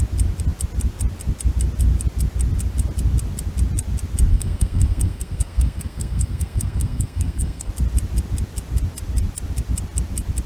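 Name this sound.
watch movement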